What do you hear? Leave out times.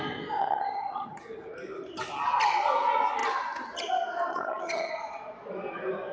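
Badminton rackets striking a shuttlecock in a doubles rally: several sharp cracks.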